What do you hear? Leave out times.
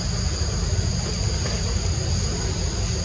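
Steady high-pitched drone of insects, two even tones held throughout, over a constant low rumble.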